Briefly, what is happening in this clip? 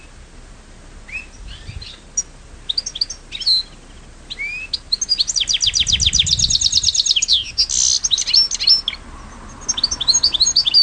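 Caged songbirds, a European goldfinch and a canary, singing: quick twittering chirps mixed with several long, fast trills, in bursts with short pauses between.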